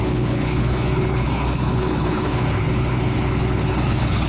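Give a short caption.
Hitachi tracked excavator's diesel engine running steadily. Whines rise and fall in pitch a few times as the boom and log grapple are worked.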